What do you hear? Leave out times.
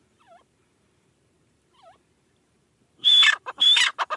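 Grey francolin calling.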